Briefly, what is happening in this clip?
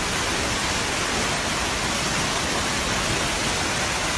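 Torrent of muddy floodwater rushing, a steady, even roar of water.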